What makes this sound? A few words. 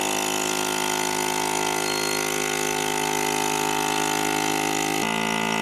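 vacuum sealer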